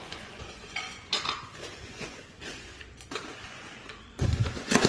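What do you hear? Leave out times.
Clear plastic packaging crinkling and rustling in short irregular bursts as a packed item is unwrapped by hand.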